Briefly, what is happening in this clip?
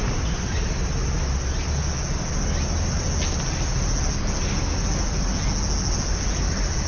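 A steady, high-pitched insect chorus, such as crickets, over a low rumble.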